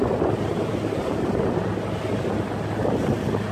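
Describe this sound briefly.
Speedboat's outboard motor running steadily at speed with a low, even hum, under the rush of wind and churning water from the hull and wake.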